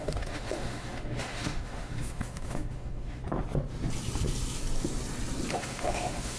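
Card-game boxes and cards handled on a wooden table: scattered light knocks and taps, then a steady rustling hiss from about three and a half seconds in as a boxed card game is picked up and handled.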